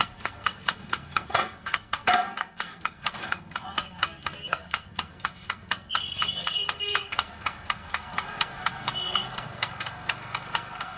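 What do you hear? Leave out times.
A large kitchen knife slicing red onions against a wooden chopping board.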